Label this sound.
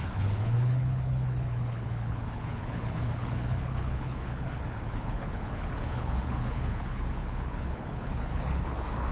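traffic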